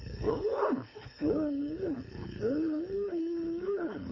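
Lions vocalizing while mating: about four drawn-out, wavering growling calls that rise and fall in pitch, the longest held for about a second and a half.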